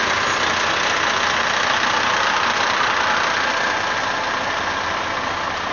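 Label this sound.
fire truck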